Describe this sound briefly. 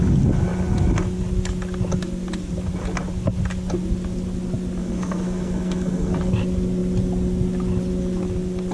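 Bow-mounted electric trolling motor running with a steady hum, with scattered light clicks over it.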